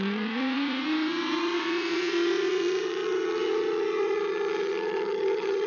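Federal Sign & Signal Thunderbolt 1003 outdoor warning siren, its rotating horn sounding a two-note chord. The pitch climbs back up over the first couple of seconds from a low point, then holds high and steady.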